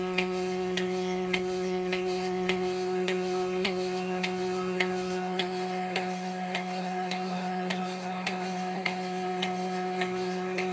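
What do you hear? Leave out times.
Portable bucket milking machine running while milking a cow.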